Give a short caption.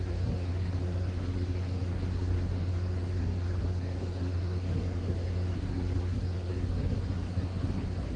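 Steady, loud drone of a ship's engine-room machinery.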